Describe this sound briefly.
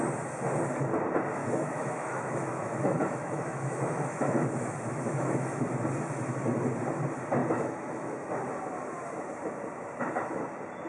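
Seibu 2000 series electric train running, heard from the driver's cab.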